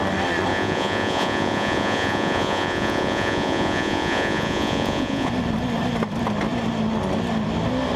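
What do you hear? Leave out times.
Kart-cross car's Honda 500 cc motorcycle engine, heard from on board while racing on dirt, its revs rising and falling again and again.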